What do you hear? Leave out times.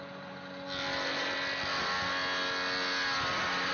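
Automatic hammer-handle copying lathe running, its motors whining steadily while the spinning cutter drum shapes a wooden blank. The sound grows louder and fuller during two long stretches of cutting into the wood.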